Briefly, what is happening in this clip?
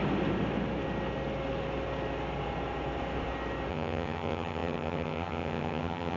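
Steady rush of wind and harbour water with the low, even hum of the Kuroshio Maru's engines as the ferry moves slowly past.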